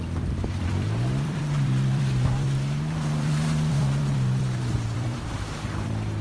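Off-road SUV's engine pulling harder as it drives through a shallow stream, its pitch rising about a second in and easing off a little near the end, with water splashing up around the front tyre.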